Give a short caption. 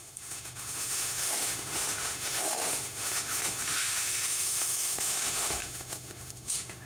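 Clear plastic stretch wrap crinkling and rustling as hands pull and peel it off a paper-wrapped roll, in irregular crackles with a few louder bursts.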